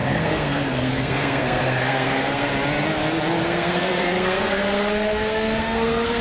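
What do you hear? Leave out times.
Racing kart engine under full throttle.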